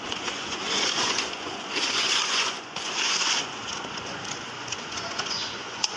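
Crinkling and rustling of plastic packaging and cardboard as a toy is unboxed, with a few sharp clicks, louder about halfway through.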